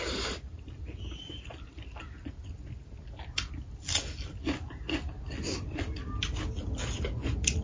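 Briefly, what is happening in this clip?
Close-miked chewing and biting of a hand-fed mouthful of rice and curry (dal bhat), with many sharp mouth clicks.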